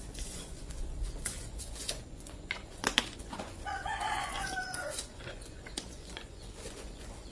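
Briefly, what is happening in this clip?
Dried areca nuts being husked in a hand-cranked areca nut peeler and handled on a wooden board: irregular cracks, clicks and the clatter of hard shells.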